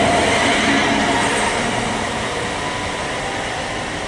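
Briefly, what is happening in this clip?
London Northwestern Railway Class 350 Desiro electric multiple unit pulling out past the platform.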